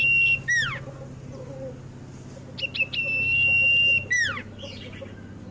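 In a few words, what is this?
iora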